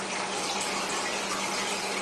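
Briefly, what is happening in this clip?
Aquarium water running steadily: a continuous trickling and bubbling from the filter return and the air diffuser, with a steady low hum underneath.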